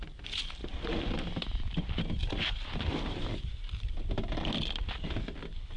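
Irregular rustling and crunching handling noises as an ice angler works a short ice-fishing rod and line over a hole in the ice, over a low wind rumble on the microphone.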